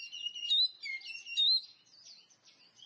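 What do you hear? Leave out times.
Oriental magpie-robin singing.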